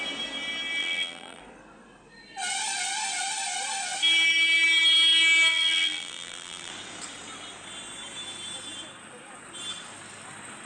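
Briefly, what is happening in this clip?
Vehicle horns in busy street traffic.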